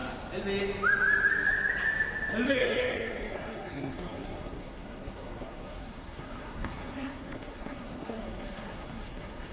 bilbao santiago cathedral
The sound in the rear vaulted porch of the cathedral of santiago in bilbao.